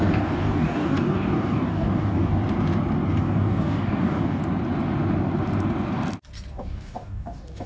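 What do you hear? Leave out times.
Tin snips clicking as they cut strips of steel tape measure, with chickens clucking.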